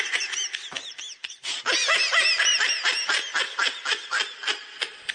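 A man laughing gleefully in a long run of quick ha-ha bursts, about three or four a second, with a short break about half a second in.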